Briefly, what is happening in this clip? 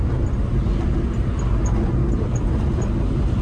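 Engine and road noise inside the cab of a moving Suzuki Carry pickup.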